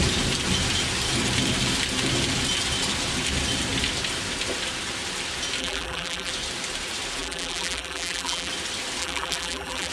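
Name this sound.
thunderstorm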